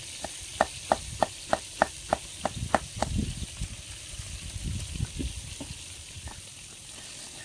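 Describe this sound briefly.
Crabs frying in hot mustard oil in an iron kadai, loud and dense, with a spatula stirring and scraping.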